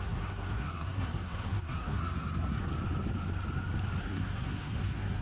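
Auto-rickshaw engine running from inside the moving vehicle as it drives through shallow floodwater: a steady low hum with a whine that slowly rises in pitch, over a constant rushing noise.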